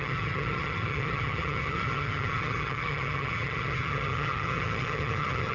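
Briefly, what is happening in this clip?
Sled sliding fast over a packed-snow trail: a steady rumbling scrape of the sled on snow throughout.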